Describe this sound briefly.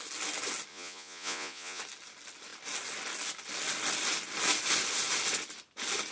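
Plastic poly mailer bag crinkling and rustling as it is torn open by hand and its contents pulled out, in uneven swells.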